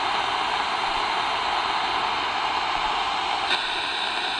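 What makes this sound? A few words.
ambient noise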